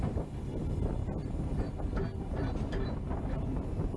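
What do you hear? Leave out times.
Ride noise in the cab of a narrow-gauge steam locomotive under way: a steady low rumble with irregular clanks and rattles.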